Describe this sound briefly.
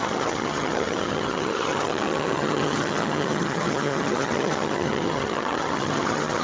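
Small sea waves washing onto a sandy beach.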